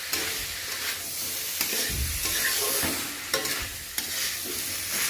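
Diced potato and elephant foot yam frying in masala in a kadhai, stirred with a spatula: a steady sizzle with the spatula scraping and knocking against the pan several times.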